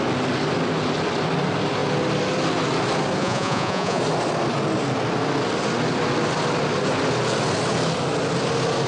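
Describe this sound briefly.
IMCA Modified dirt-track race cars' V8 engines running at racing speed, several cars at once.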